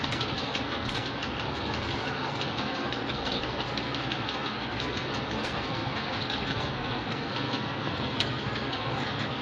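Steady mechanical hum at an even level, with many faint small ticks running through it.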